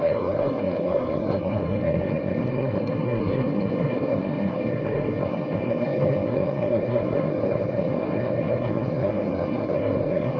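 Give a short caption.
A 75 mm Mobula 7 micro FPV whoop drone in steady flight: its small brushless motors and ducted propellers make a continuous high whine, with the pitch drifting slightly as the throttle changes, over a steady rushing hiss.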